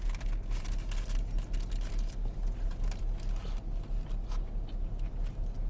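Low, steady rumble of a car idling, heard from inside the cabin, with small clicks and rustles of chewing and handling a burger during the first couple of seconds.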